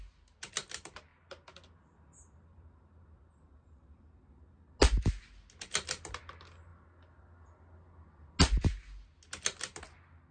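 CZ 457 LRP bolt-action .22 LR rifle firing Geco .22 LR rounds. There is a shot at the very start and two more about four and a half and eight and a half seconds in, each followed about a second later by a quick run of clicks as the bolt is worked to eject the case and chamber the next round.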